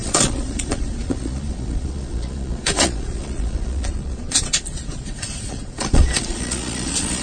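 Low steady rumble inside a stationary car's cabin, broken by a few clicks and knocks. One heavy, deep thump about five and a half seconds in is the loudest sound.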